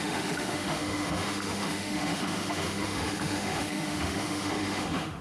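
Hotpoint washing machine drum turning in a deep rinse: wet laundry and sudsy water slosh and splash against the door glass over the steady hum of the motor. The drum stops and the sound dies away about five seconds in.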